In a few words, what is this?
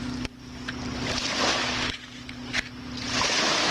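paddle splash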